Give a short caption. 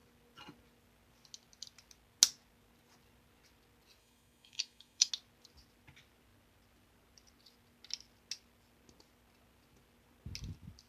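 LEGO pieces clicking and clattering as small plastic bricks and plates are handled, snapped together and set down on a wooden table: irregular sharp clicks.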